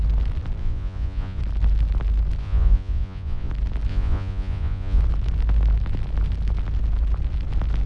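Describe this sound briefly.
A large fire burning: a steady deep rumble with dense crackling.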